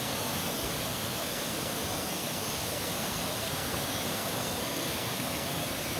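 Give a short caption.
A dam outlet discharging a high-pressure jet of water into a spray plume.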